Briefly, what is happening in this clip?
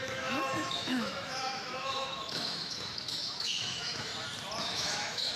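Basketball game on a hardwood court in a large gym: the ball bouncing, sneakers squeaking in short high chirps, and indistinct shouts from players and the sideline.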